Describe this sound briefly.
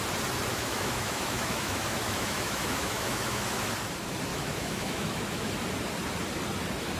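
Loud, steady rush of a waterfall's falling water.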